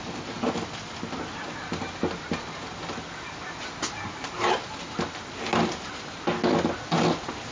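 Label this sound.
knocks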